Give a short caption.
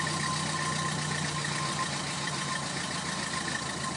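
1930 Ford Model A's four-cylinder flathead engine idling steadily just after a cold start in 7 °F weather, the engine still cold.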